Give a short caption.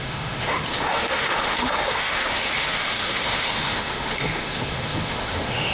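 Water splashing and dripping as a wet golden retriever hauls itself up a dock ladder out of a lake.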